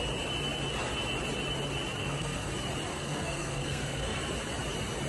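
Glass tempering furnace's blower running: a steady rushing air noise with a low hum and a faint high whine.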